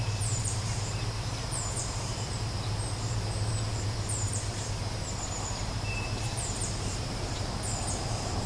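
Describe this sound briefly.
Outdoor ambience.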